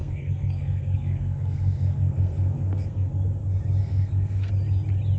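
Low, steady hum of a boat's motor pushing the boat at slow speed, with faint bird chirps in the first second.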